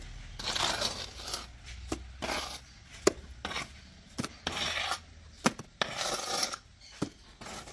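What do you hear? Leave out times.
Steel mason's trowel scraping wet mortar off a brick wall and clicking against it and the screed, taking off the excess: a run of short scrapes and sharp clicks at irregular intervals.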